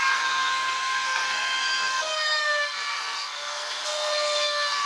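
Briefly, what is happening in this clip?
Handheld electric trim router running at speed, its bit cutting into a wooden knife-handle block: a steady high whine over a rasping hiss.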